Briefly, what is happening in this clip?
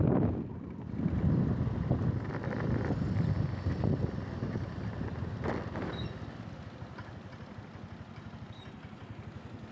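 Ride noise from a moving scooter: its small engine running under wind rushing over the microphone.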